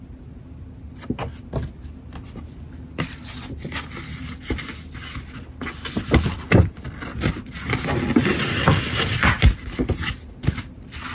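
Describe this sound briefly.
Paper and plastic album packaging being handled and unpacked.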